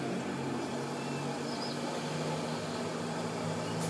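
Metal lathe running with a steady hum, spinning a steel shaft while the tool turns its end.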